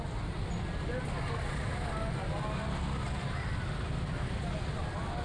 Ln., Sec., Bao’an St., Shulin Dist. - Walking in the traditional market
Walking through the traditional market, Traffic Sound
Binaural recordings, Sony PCM D50
New Taipei City, Taiwan, 20 June 2012, 10:30